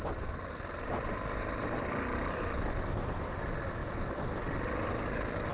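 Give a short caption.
A 1987 Honda XL600R's 589cc single-cylinder four-stroke engine running at low speed while the bike rides over grass and dirt.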